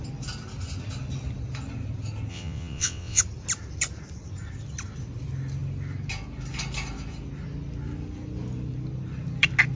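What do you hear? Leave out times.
Rose-ringed parakeet giving short, sharp chirps and squawks in scattered bursts.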